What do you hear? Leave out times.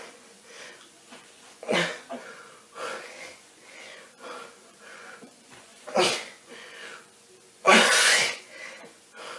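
A man breathing hard through an abdominal crunch exercise, with sharp, irregular exhalations.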